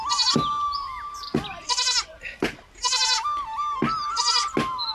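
A young goat bleating over and over, about five short quavering bleats roughly a second apart.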